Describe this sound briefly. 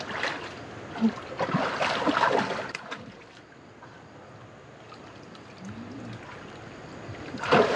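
Hands and legs splashing and churning shallow muddy stream water while a person wades and gropes along the bank by hand for fish.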